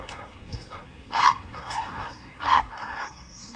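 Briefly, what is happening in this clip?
A flock of cranes calling in flight.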